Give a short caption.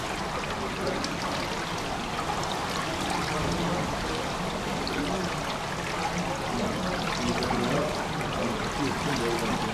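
Water trickling steadily into a swimming pool's overflow gutter.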